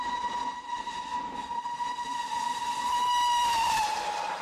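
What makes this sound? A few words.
steam whistle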